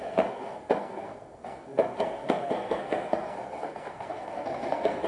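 Airsoft pistols firing in an exchange of shots: sharp cracks at irregular intervals, several a second, the loudest about one and a half seconds in.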